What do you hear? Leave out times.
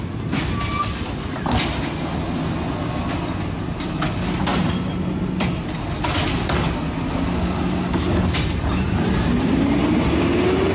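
Recycling truck's engine running steadily.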